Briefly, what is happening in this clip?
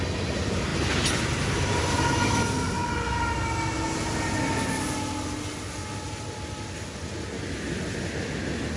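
Freight cars of a long CSX manifest train rolling past at track speed, a steady rumble with the wheels clacking over rail joints.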